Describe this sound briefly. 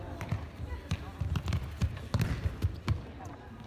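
Futsal in play: a ball being kicked and bouncing on a sports-hall floor, with running footsteps and young players shouting to each other.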